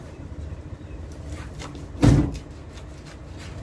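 Steady low rumble of traffic and wind, with one dull thump a little over two seconds in.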